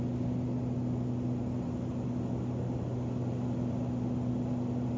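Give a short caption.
Harbin Y-12E's twin turboprop engines and propellers heard from inside the cabin during descent.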